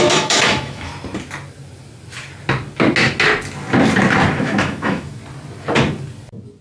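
Gas cooker oven door being opened and a metal baking tray slid onto the oven rack, with a series of knocks and metal clattering, the loudest around the start and again about two and a half to four and a half seconds in.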